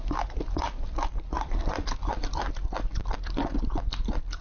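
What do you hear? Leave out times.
Close-miked chewing of a mouthful of spicy chicken-foot tendons and vegetable roots: a rapid, irregular run of crunchy clicks.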